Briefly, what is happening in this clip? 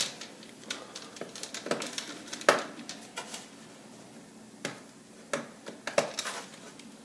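Screwdriver working the small Phillips head screws out of a Lenovo ThinkPad P50's bottom cover: light clicks and ticks of metal on screw and plastic, coming in quick runs of clicks with short pauses between.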